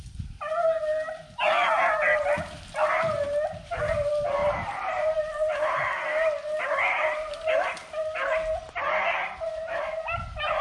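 Rabbit-hunting beagles barking and baying in quick, overlapping repeated notes, nearly without a break from about half a second in: the pack giving chase on a cottontail's trail.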